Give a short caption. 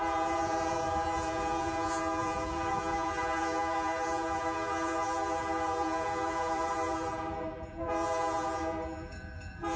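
Diesel locomotive's multi-note horn sounding the grade-crossing signal.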